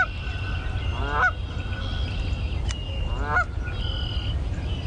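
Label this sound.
goose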